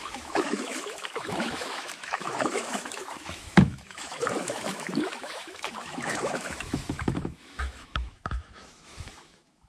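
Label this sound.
kayak paddle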